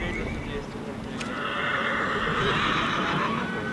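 A horse whinnying once: a single call of about two seconds that starts a little over a second in and is the loudest sound present.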